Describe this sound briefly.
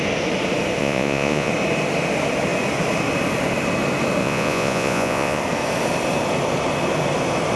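Boeing 737-800's two CFM56 turbofan engines running as the airliner taxis, a steady jet whine over a rumble.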